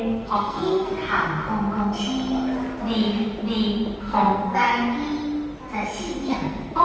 Siaogang, Kaohsiung - Kaohsiung International Airport
1 February 2012, 13:48